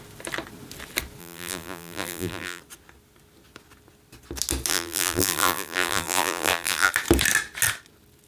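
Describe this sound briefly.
Hands squeezing and tearing slime, making crackling, tearing and crinkling sounds; the pink slime is old and dried out.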